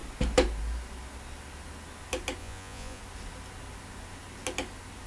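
Computer mouse clicking: three faint quick double clicks about two seconds apart, the first with a low thump under it.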